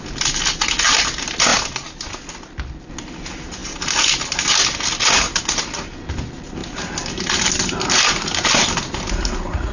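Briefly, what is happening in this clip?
Foil wrappers of Prizm soccer trading-card packs crinkling and tearing open as the packs are handled and opened, with cards being shuffled.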